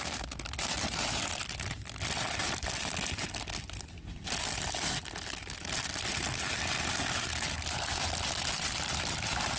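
Thin clear plastic bag crinkling and crackling as a plastic toy truck is pulled out of it, with a short pause about three and a half seconds in.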